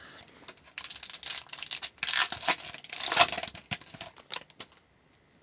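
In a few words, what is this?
card pack wrapper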